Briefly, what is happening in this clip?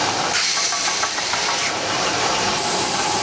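Belt sander running with a small olive-wood block pressed against the moving abrasive belt.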